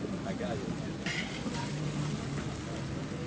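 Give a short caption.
Food sizzling as it cooks on a hot surface at a street-food stall, a steady hiss, with a few short scrapes and clinks of cooking utensils.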